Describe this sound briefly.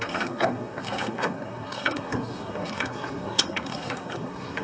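Ratchet wrench clicking in short, irregular runs as the nut on the upper ball joint of a GMC Savana G3500's front steering knuckle is tightened.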